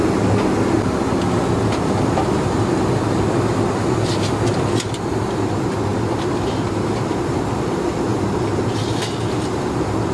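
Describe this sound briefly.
Steady rushing drone of an Airbus A319 heard from inside the passenger cabin in flight: engine and airflow noise, with a few faint clicks here and there.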